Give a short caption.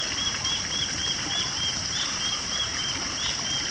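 Rural morning ambience.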